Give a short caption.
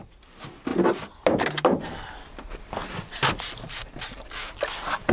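Plastic storage totes and camp gear being shifted and rummaged through in a pickup bed: a run of knocks, clatters and scrapes.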